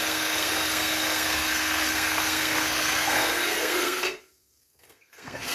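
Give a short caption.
Ryobi drill spinning a 3D-printed jet-pump impeller underwater, running steadily with a whine over churning water.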